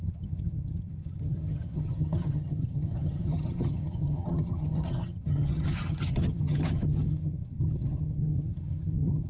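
Low, uneven rumble of wind and water around a small wooden fishing boat, with brief rustling and scraping of gear being handled about five and a half to six and a half seconds in.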